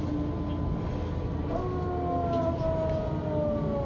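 Running noise of a 1998 Mercedes-Benz O 405 N2 city bus: a steady low engine drone, joined about two seconds in by a whine that slowly falls in pitch.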